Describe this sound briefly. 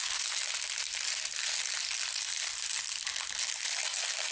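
Thin plastic packets of diamond-painting drills being handled, crinkling continuously in a dense run of small crackles.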